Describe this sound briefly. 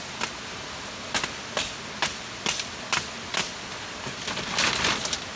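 Machete chopping into a thick bamboo culm.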